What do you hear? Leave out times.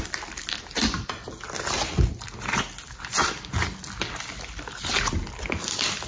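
Hands squeezing and kneading a large mass of glossy slime mixed with clay in a glass dish: irregular squishes and sharp little pops as air is pressed out of it.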